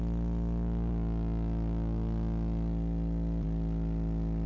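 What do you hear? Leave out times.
Twenty-four Alpine Type R 10-inch subwoofers, powered by eight Rockford Fosgate 2500.1 amplifiers, playing bass at very high level, heard from inside the truck's cab.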